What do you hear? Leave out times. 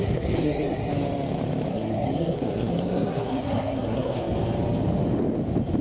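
Racing kart engines running hard on track, heard from onboard. Their pitch rises and falls again and again as the karts accelerate out of corners and back off into them.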